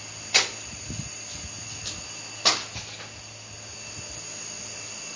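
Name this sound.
mechanical hum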